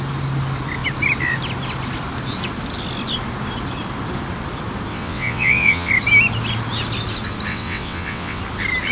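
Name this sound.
gull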